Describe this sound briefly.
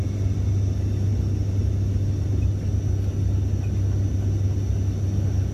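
Steady drone of an ATR 72-600 turboprop heard from inside the passenger cabin in flight: a strong, even low hum from the engines and propellers with a rumble of airflow beneath it.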